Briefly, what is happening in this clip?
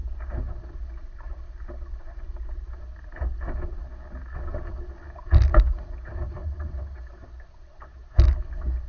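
Wooden wa'apa outrigger sailing canoe under way, heard muffled: a steady low rumble of wind and water with a faint steady hum, broken by a few sharp knocks.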